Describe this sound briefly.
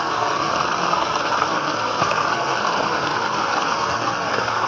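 Water gushing steadily from a tubewell's outlet pipe into a concrete tank, a continuous pouring splash that holds even throughout.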